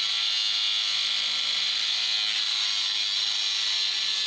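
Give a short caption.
A few clicks.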